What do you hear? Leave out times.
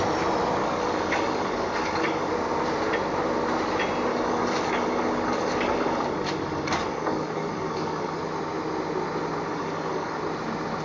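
Truck-mounted borewell drilling rig running steadily while drilling, with a few short metallic clicks and knocks.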